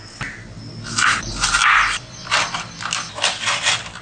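Dry rice paper being cut with scissors: a run of crisp crackles and crunches as the brittle sheet snaps and cracks under the blades.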